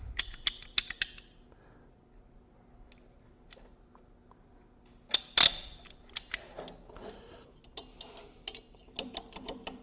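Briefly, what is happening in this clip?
Metal hand tools clicking and clattering on a workbench as snap-ring pliers are picked up and worked into a steel snap ring.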